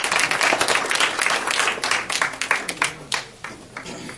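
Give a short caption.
A small audience applauding.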